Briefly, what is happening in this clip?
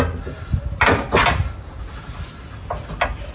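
Clunks and scrapes of a new Dobinsons 2-inch lift coil spring being pushed and worked by hand up into its rear spring seat. The spring's extra length makes it really difficult to get up into place.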